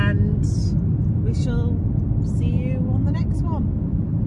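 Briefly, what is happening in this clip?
Steady low road and engine rumble inside the cabin of a moving car.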